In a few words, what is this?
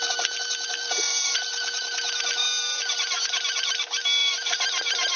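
immersion blender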